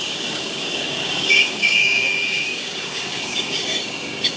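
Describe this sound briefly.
Several small motorcycles riding past on a street, their engines running steadily amid general street noise.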